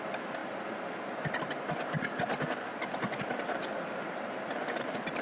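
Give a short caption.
Computer keyboard being typed on: faint, irregular runs of key clicks with short pauses between them, over a steady faint background hiss.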